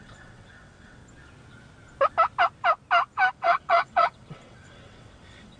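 Turkey calling: a run of about nine quick, loud notes, each dropping in pitch, lasting about two seconds and starting about one and a half seconds in.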